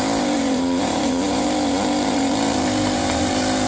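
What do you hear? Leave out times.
Large petrol chainsaw running at full throttle, cutting through the upper trunk of a spruce to drop its top, the engine note wavering under load.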